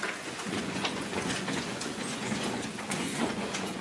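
A roomful of people getting up from their seats: chairs shifting and feet shuffling, a steady low rumble with a few light knocks.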